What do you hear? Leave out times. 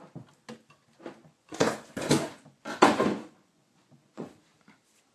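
Scattered knocks and clatter.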